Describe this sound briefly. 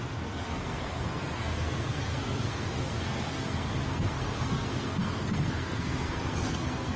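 Steady road traffic of cars and motorbikes passing, a continuous low rumble.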